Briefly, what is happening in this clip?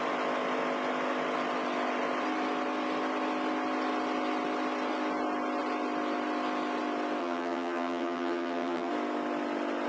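Motorboat engine running steadily under load.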